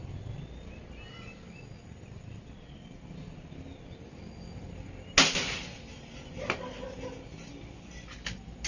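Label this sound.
rifle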